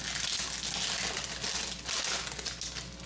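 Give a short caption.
Plastic wrapper of a 2012 Panini Absolute Football card pack crinkling as it is handled and opened by hand, in a quick run of irregular crackles.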